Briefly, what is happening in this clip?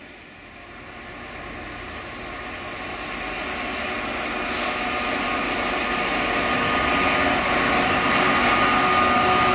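A GB Railfreight Class 66 diesel locomotive and a long rake of biomass hopper wagons approaching and passing, with engine and wheels running on the rails.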